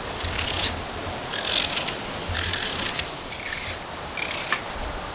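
Kitchen knife slicing through a raw red onion held in the hand, a crisp crunch with each cut, about once a second.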